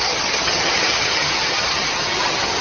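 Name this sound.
liquid spray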